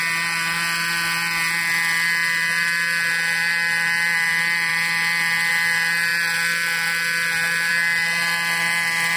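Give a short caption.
Gasoline-engine conversion of a Goblin 630 RC helicopter hovering, its small petrol engine and rotor giving a steady, even-pitched buzz.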